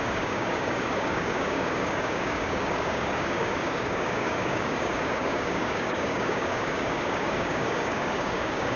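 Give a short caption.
Steady rush of a mountain creek's flowing water.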